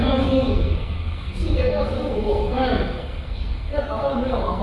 Tongluo Station, 苗栗縣銅鑼鄉 - walking in the Station
From the station platform to export direction